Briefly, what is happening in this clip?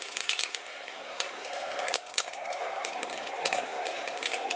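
Small stick fire crackling.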